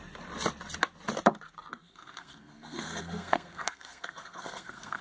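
A small cardboard perfume box being handled: a few sharp clicks and taps about a second in, then light rustling and scraping.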